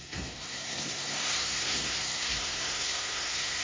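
Tomatoes sizzling in a frying pan on a gas stove, stirred with a wooden spoon. The hiss swells shortly after the start and then holds steady, with a couple of faint knocks of the spoon.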